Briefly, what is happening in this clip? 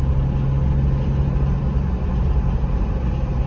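1998 BMW M3's straight-six engine running under way with tyre and road noise, heard from inside the cabin.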